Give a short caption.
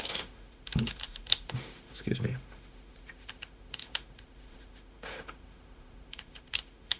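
LEGO bricks being handled and pressed together: scattered small plastic clicks and knocks.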